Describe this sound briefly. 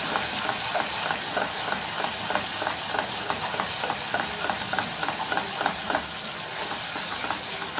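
Kheema (minced meat with onions) sizzling in a non-stick pot on a high flame while a wooden spatula stirs it, scraping the pot again and again. The steady frying hiss goes on throughout.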